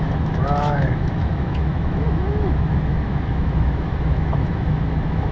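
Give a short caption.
Steady low drone of an Airbus A320 at idle, heard inside the cockpit. Faint voices and a few sharp clicks sit on top of it.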